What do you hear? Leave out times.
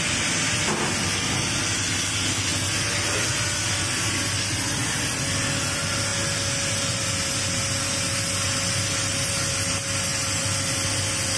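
Electric angle grinder grinding a rusty steel flange, a loud steady grind with a thin whine that holds one pitch.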